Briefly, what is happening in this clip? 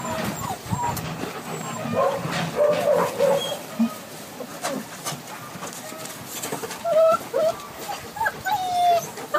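Dogs playing, whining and whimpering on and off.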